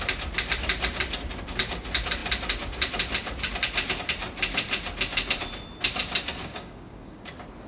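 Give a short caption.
Typing on a keyboard: fast runs of keystrokes broken by short pauses and scattered single taps.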